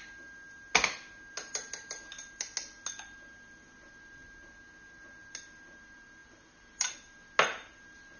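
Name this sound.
rolling pin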